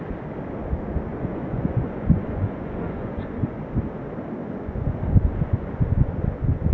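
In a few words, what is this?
wind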